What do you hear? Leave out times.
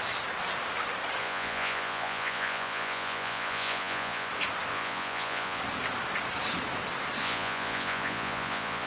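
Steady rain falling, an even hiss with many separate drops heard as scattered small ticks.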